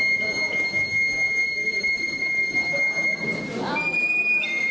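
Small high-pitched folk flute holding one long, steady, shrill note for about three and a half seconds, then a brief slightly higher note and a return to the first.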